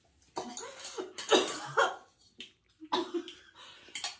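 Several short coughs from a person whose throat is burning from very spicy instant noodles, with light clinks of a fork against a bowl.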